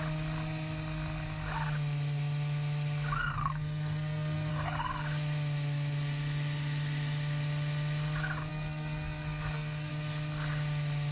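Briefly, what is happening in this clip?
Electric motor and propeller of a Skywalker 1900mm FPV plane, a steady, even-pitched drone at cruise throttle.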